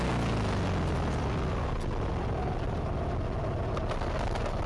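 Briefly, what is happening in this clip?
Harley-Davidson Sportster 1200's air-cooled V-twin engine under way.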